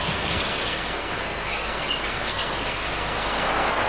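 Steady outdoor background hiss with a few faint, short bird chirps in the first second or so.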